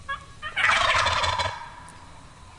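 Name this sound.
turkey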